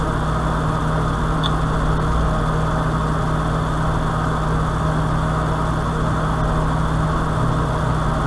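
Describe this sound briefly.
Steady background hum with hiss: a constant low drone and a faint high tone that do not change.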